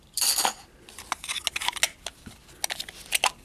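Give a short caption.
Hands handling small hard-plastic toy pieces and their packaging: scattered light clicks and taps.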